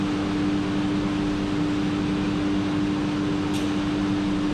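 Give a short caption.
HOMAG CENTATEQ N-500 CNC machining centre running with a steady hum of several held tones.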